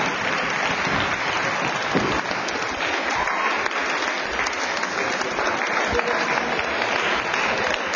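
Audience of school pupils applauding, steady clapping from many hands.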